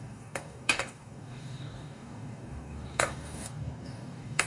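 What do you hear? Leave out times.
Knife cutting a block of paneer and clicking against a stainless steel plate, in scattered sharp taps.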